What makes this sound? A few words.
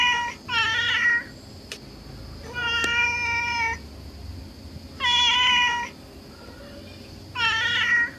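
cat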